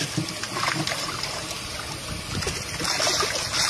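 Shallow river water trickling and splashing around a fish carcass held in it and then drawn through it, the splashing growing near the end.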